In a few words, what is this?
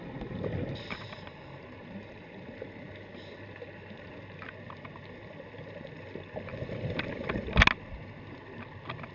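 diver bubbles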